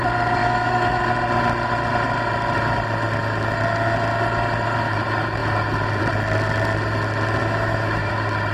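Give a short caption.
Motorcycle engine running at low, steady revs while riding, with a few brief rises in pitch, over a steady rush of wind and road noise.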